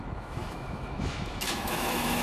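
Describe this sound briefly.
Steady hum of machinery running, engine-like.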